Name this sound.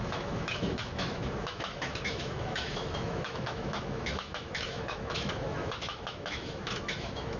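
wok ladle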